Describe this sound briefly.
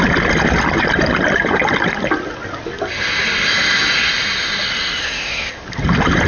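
Scuba diver breathing through a regulator in a steady rhythm.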